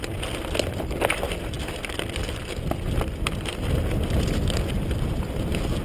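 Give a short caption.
Mountain bike rolling down a loose, rocky stone track: tyres crunching over stones and the frame and parts rattling, with a few sharp knocks.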